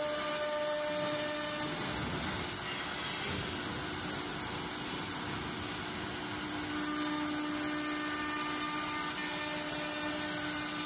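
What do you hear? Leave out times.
Four-spindle wood CNC router (Sail SA-1325W) cutting into a wooden board: steady spindle whine over the noise of the bits in the wood.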